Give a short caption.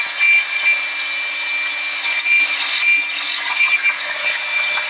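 A few faint rustles.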